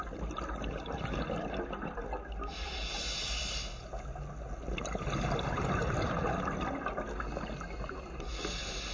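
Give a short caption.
Scuba diver breathing through a regulator underwater.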